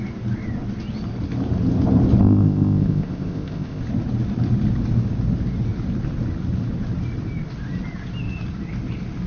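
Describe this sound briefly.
Thunder rumbling over steady rain.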